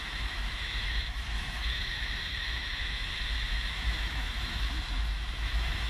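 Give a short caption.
Steady wind rush and road noise from a touring motorcycle under way, with a heavy low rumble, heard through a microphone on the moving bike.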